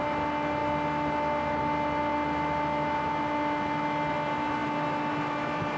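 Air-cooled chiller plant running: its Comer screw compressors, three of four on load, and condenser fans make a loud, steady hum. Several steady whining tones sit over an even wash of machine noise.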